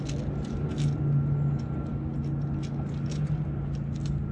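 Irregular light clicks and rattles as a bass is handled by hand at its mouth, over a steady low motor hum from the bass boat.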